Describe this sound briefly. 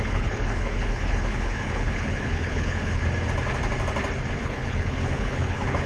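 Steady low rumble of a moving road vehicle, engine and tyre noise together, holding an even level throughout.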